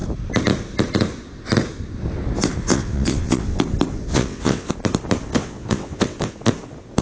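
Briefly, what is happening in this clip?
Astroworld firework cake firing.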